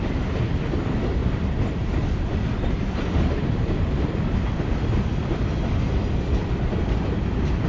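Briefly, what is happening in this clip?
Freight train of open hopper cars rolling past, a steady rumble with the clickety-clack of steel wheels over rail joints.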